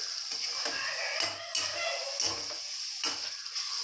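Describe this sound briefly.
Diced tomatoes frying in oil in a steel wok, with a steady sizzle, while a metal spatula stirs them and clinks and scrapes against the pan several times.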